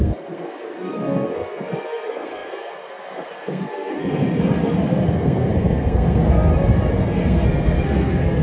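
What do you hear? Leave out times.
Electric commuter trains moving through a station.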